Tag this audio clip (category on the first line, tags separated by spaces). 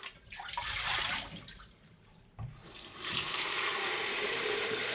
Sound effects > Objects / House appliances
electric-kettle kettle steam boiling boil kitchen water